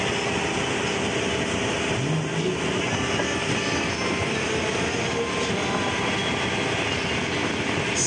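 Outrigger boat's engine running steadily under way, a loud, even drone.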